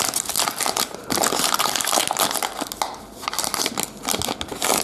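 Foil Pokémon booster pack wrapper being torn open and crinkled by hand: a dense run of irregular crackles, with a short lull about three seconds in.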